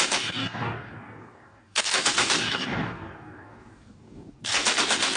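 A machine gun firing three short bursts of rapid automatic fire, about two and a half seconds apart, each burst trailing off in a long echo.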